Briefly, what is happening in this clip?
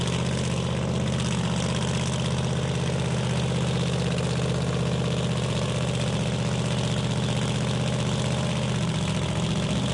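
Engines idling steadily, a low even drone.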